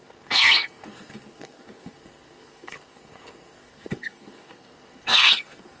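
Eurasian eagle-owl chicks giving their food-begging calls: two short, harsh, hiss-like rasps about five seconds apart, with faint rustling between.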